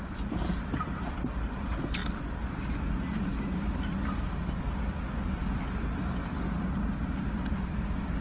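Steady low hum inside a parked car's cabin, the engine idling with the air conditioning running, with a few faint ticks of a plastic fork against a paper fry tray.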